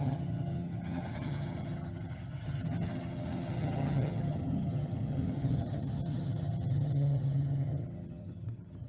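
Turbocharged engine of a lifted Opel Monterey off-roader running under load through mud. Its pitch drops and then climbs sharply again about three seconds in, then holds steady as it drives on.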